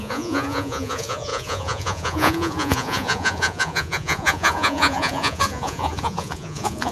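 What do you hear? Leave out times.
Penned roosters clucking.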